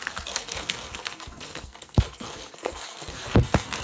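Inflated Qualatex 260Q chrome latex balloons rubbing and squeaking against each other as they are pinched and twisted together, a continuous crackly rubbing with two much louder squeaks, one about two seconds in and one near the end.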